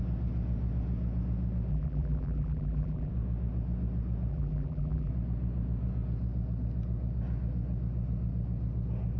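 A large ship's diesel engine running steadily: a deep drone with an even, rapid pulse.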